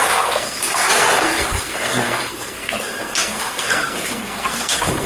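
Shallow water splashing and sloshing in irregular bursts, as when people wade through a cave stream, with a few sharp clicks.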